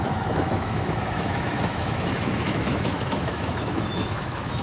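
A vehicle running, with dense rattling and clattering over a steady rumble.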